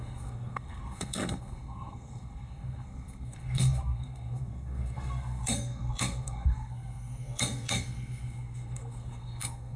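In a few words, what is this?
torque wrench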